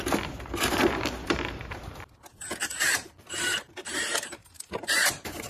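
Rubbing, scraping and irregular clicks of plastic parts as a LiftMaster garage door opener's black logic-board housing is pushed back into place with gloved hands.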